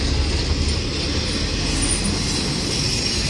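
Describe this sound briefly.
Empty intermodal freight cars rolling slowly past on the rails.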